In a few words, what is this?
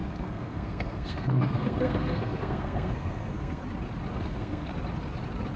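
room tone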